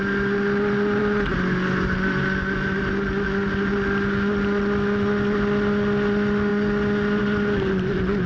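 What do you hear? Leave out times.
Stock Honda superkart engine heard onboard at race speed.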